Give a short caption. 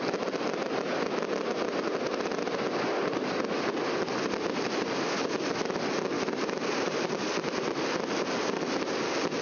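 Professional fireworks display: aerial shells and effects going off in a loud, dense, unbroken barrage of bangs and crackles with no pauses.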